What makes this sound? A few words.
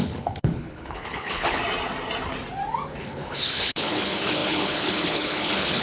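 water faucet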